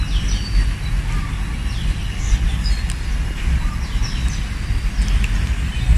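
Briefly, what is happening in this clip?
Many birds chirping, short quick calls that sweep downward in pitch, scattered throughout, over a steady low rumble of strong wind buffeting the microphone.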